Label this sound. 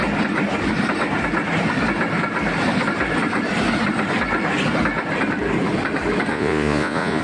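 passenger train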